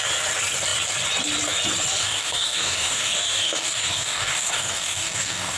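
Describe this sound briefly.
Tilapia pieces frying in hot mustard oil in a metal kadai: a steady sizzle with scattered crackling pops.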